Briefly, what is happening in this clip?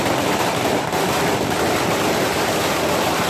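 Long strings of firecrackers laid on the ground going off in a dense, unbroken crackle of rapid bangs, with only a few momentary lulls.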